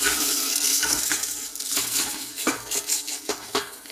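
Elderberries poured into a stainless steel pot, rattling on the metal bottom and the cinnamon sticks: a dense pouring rattle for about two seconds, then scattered clicks as the last berries drop.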